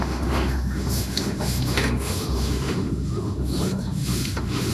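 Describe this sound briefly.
Cloth wiping marker off a whiteboard: a steady rubbing of fabric against the board's surface.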